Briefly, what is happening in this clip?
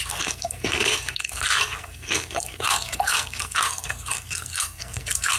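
Crunching and chewing of a strawberry-flavoured edible candy hairbrush with a crisp topping on its bristles, bitten off and chewed in irregular runs of sharp crunches with brief pauses.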